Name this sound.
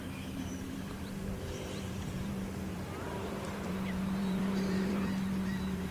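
engine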